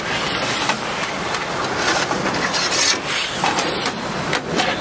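Light metal clicks and knocks from a small stainless-steel wood-stove oven as its door latch is turned and the door swung open, scattered over a faint steady hiss.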